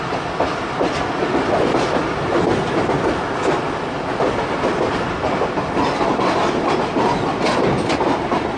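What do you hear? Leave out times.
Awam Express passenger train running, its coach wheels rumbling and clacking irregularly over rail joints and points as it takes the loop line.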